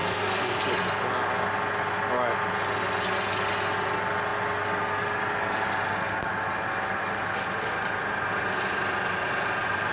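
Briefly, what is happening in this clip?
Wood lathe running while a turning tool cuts a spinning wooden spindle for a mallet.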